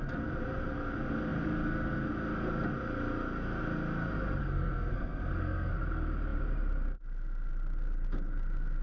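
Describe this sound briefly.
Cub Cadet LTX1050 KW lawn tractor engine running steadily under load while plowing snow.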